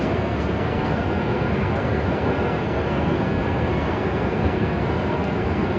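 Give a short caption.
E7-series Shinkansen train standing at the platform, its onboard equipment running with a steady, even noise.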